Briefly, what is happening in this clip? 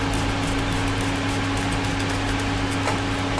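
Steady low hum of room noise, like a fan, with a couple of faint small clicks from a hand screwdriver driving a screw into a 3D-printed plastic part.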